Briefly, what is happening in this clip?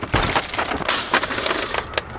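Paper grocery bags rustling and crinkling as they are lifted from a shopping cart and set down in a car's cargo area, with irregular knocks and thuds throughout.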